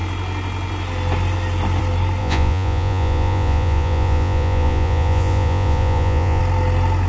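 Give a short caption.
JCB 3DX backhoe loader's diesel engine running steadily while its backhoe arm digs into a soil heap, with a steady whine over the engine drone.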